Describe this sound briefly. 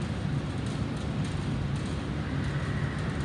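Steady low hum and hiss of room tone, even in level throughout, with a few faint high tones that come and go.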